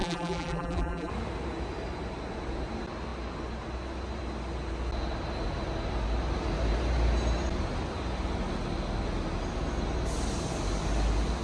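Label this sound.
bus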